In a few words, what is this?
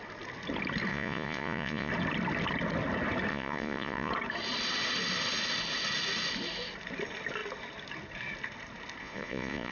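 scuba bubbles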